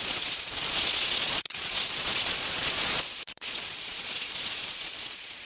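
Sped-up recording of the Cumbre Vieja eruption's roar on La Palma, heard as a steady high hiss that swells in its first half and cuts out for an instant twice, about one and a half and three seconds in.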